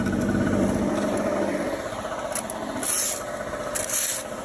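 Plastic leaf rake's tines scraping and dragging over asphalt as dry leaves are pulled into a pile, a steady rasping with two sharper scrapes near the end.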